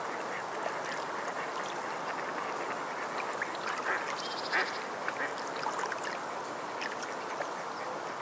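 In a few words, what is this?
sea birds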